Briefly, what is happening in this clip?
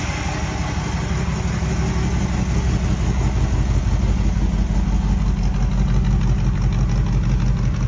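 1964 Chevrolet Impala SS's 327 small-block V8, fitted with an Edelbrock carburetor, idling steadily.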